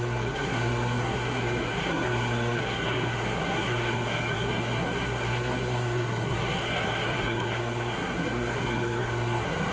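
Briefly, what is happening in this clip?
Scag Cheetah 52 zero-turn riding mower running steadily while mowing grass, with a constant low engine hum and steady higher whine.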